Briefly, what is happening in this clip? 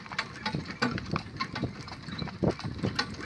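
Tinker–Lewitzer cross pony trotting in hoof boots on a gravel track, a run of hoofbeats over the low rumble of the two-wheeled gig it pulls.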